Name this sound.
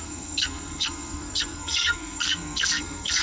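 falcon chick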